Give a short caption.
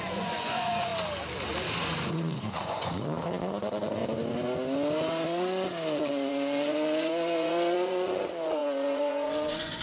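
BMW M3-engined straight-six rally car revving hard, its pitch climbing and dropping again and again through gear changes as it passes at stage speed.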